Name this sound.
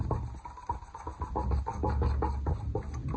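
ceiling fan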